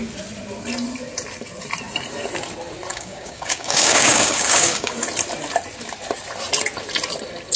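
Paper sandwich wrapper crinkling for about a second, about four seconds in, as a croissant sandwich is lifted off it, with a few fainter rustles and small taps after.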